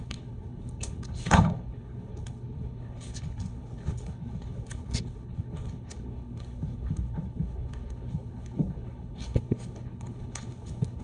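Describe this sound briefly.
Scissors snipping through construction paper.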